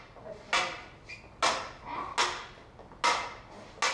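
Lightsaber blades clacking together in a steady exchange of strikes: five sharp hits, a little under a second apart, each with a short ringing decay.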